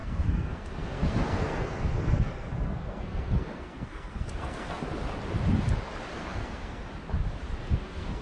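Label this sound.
wind noise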